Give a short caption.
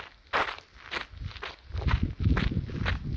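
Footsteps of a hiker walking on a dirt and gravel trail, a steady run of crunching footfalls.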